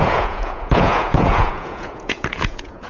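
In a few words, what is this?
pistol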